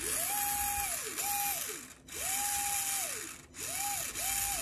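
Axial SCX24 micro crawler's replacement 030 micro motor and geartrain whining up to speed and back down in five bursts of throttle, the wheels spinning free with the truck held in the hand.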